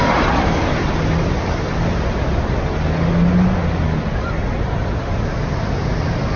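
Heavy surf breaking and washing over shoreline rocks: a steady rushing roar of waves and churning foam with a deep low rumble underneath.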